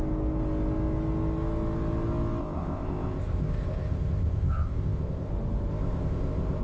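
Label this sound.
car engine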